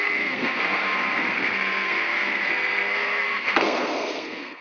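Peugeot 106 GTi rally car's 1.6-litre 16-valve four-cylinder engine heard from inside the cabin, pulling at steady revs with road noise. A sharp click comes a little before four seconds in, then the sound fades and cuts off just before the end.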